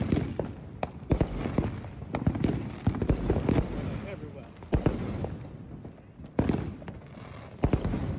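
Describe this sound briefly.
Fireworks going off in quick succession.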